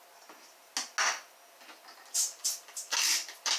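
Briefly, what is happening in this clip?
Trigger spray bottle of bathroom cleaner spritzing in short hissing bursts, about seven in all at uneven intervals, a couple of them in quick succession.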